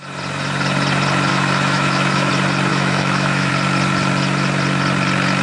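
An engine running steadily and faintly, fading in at the start: a hum of a few steady low tones with a faint, rapid, even flutter higher up.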